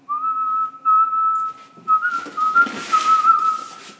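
A high whistle held at nearly one pitch with a slight waver, breaking off twice in the first two seconds. A rush of hiss joins it in the second half and fades out with it near the end.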